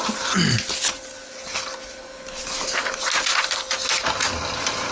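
Sheets of paper being handled and loaded into the pulled-out paper tray of a Brother DCP-7030 laser printer: rustling with a quick series of sharp clicks and clatters over the second half. A faint steady tone runs underneath.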